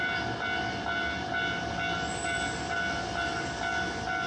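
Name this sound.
crossing bell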